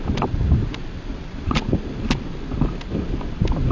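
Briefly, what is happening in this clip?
Footsteps and rustling as someone pushes through ferns and bramble undergrowth, with scattered sharp clicks and snaps.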